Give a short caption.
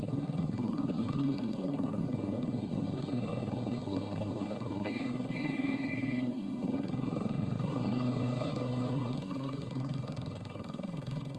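Motorcycle engine running steadily under way.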